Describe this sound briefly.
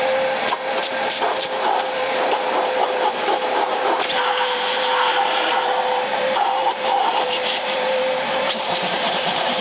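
Vacuum cleaner running with a steady whine and rushing air, with scraping and clicking against surfaces.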